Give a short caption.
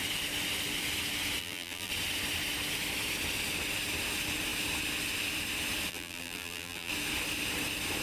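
Excavator-mounted saw attachment with a large hydraulically driven circular blade cutting through rock, a loud, steady grinding whine.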